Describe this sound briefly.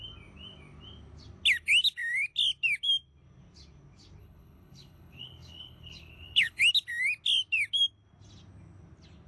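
Orange-headed thrush singing.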